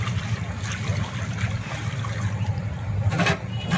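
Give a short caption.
Water splashing and sloshing as a fishing net is gathered up by hand by people wading in shallow pond water.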